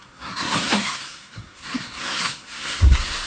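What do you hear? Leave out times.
A broom sweeping a wooden plank floor.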